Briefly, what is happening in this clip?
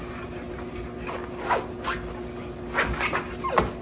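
Husky and sheprador puppy scuffling and tugging at a fabric pop-up tent: rustling, flapping fabric and paws scrabbling, with a few short dog vocalizations.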